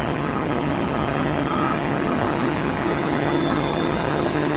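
Boeing 767-300 airliner on final approach to land, its twin jet engines heard as a steady rushing noise. A low hum comes in about three seconds in and grows louder.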